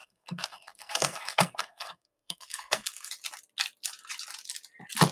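Packaging torn and crinkled by hand while a tightly wrapped package is opened: irregular crackles and rips with short pauses between them.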